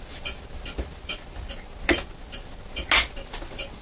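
Light mechanical ticking, a few ticks a second, with one sharp, much louder click about three seconds in.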